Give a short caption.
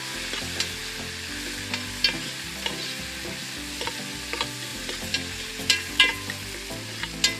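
Whole spices and mint leaves sizzling as they fry in a large metal pot.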